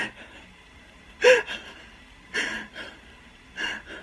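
A person acting out frightened, stifled breathing: four short gasps about a second apart, made through hands held over the mouth, the second one the loudest. It is light, scared breathing, mimicking someone hiding from a killer.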